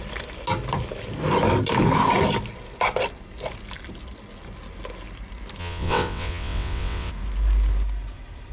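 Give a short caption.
Home kitchen cooking sounds: sliced bulgogi meat sizzling in a frying pan while it is stirred, with scattered sharp clicks and clatters of utensils and handling.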